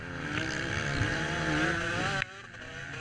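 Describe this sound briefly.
Motocross bike engine heard on board, revving hard and shifting, its pitch climbing and falling again and again, with several brief sudden drops where the throttle is shut off.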